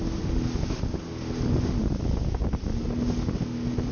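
Jet ski engine running under way, a steady drone whose pitch dips briefly about a second in and again near the end, with wind buffeting the microphone.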